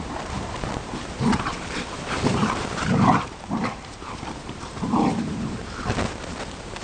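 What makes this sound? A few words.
dog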